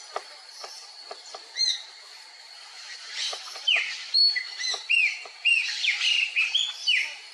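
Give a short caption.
Crimson-crested woodpecker tapping and chipping at bark in light, irregular taps, against a steady high-pitched tone.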